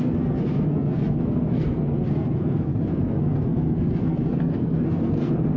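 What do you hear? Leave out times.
Jet ski engine running steadily under way, a low even hum over rushing wind and water.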